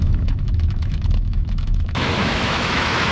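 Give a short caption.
Mercedes S350d diesel sedan passing on a wet road. A strong low rumble.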